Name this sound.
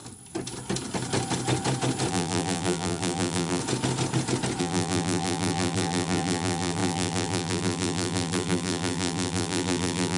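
embroidery machine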